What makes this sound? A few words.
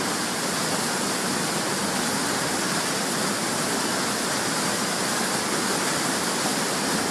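waterfall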